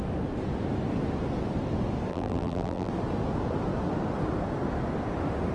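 Steady rush of strong ocean surf breaking on the beach, mixed with wind buffeting the microphone.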